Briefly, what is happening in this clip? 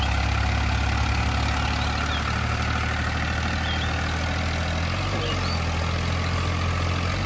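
Tractor engine running with a steady low drone that shifts in pitch several times.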